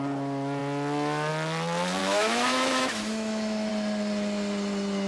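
Mazda RX-7 FD race car's engine and loud, leaky exhaust heard from inside the stripped cabin while driving. The revs climb for about three seconds with a rush of hiss near the top, dip a little, then hold and slowly ease off. The exhaust leaks at a cracked, worn joint.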